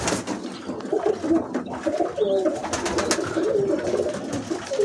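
Domestic pigeons cooing: a run of low, wavering coos starting about a second in.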